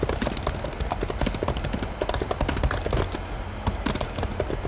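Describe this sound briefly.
Typing on a computer keyboard: a long run of quick, uneven key clicks.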